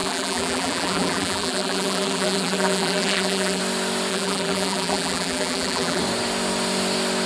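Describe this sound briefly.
Pressure washer running steadily: a constant motor hum under a continuous hiss of spray, with a few brief swells as the spray moves.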